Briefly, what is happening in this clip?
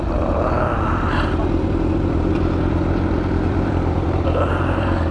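Sport motorcycle engine winding down with a falling pitch as the bike slows.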